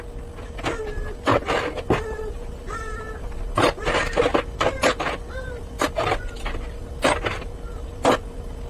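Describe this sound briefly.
Dishes being hand-washed in a soapy sink: irregular clinks and knocks of plates and utensils against each other and the sink, some with a short ring, over a steady faint hum.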